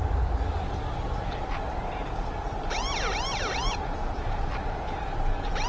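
Police car siren giving short yelps, quick rising-and-falling sweeps for about a second three seconds in and again near the end, over steady road noise inside a moving car.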